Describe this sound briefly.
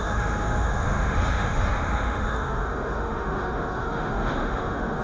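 Volvo B7RLE single-deck bus heard from inside, near its rear-mounted six-cylinder diesel engine: a steady engine rumble with road noise as the bus drives along.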